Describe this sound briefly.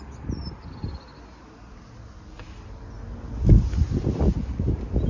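Handling and wind noise on a handheld camera microphone as it is carried out of a car.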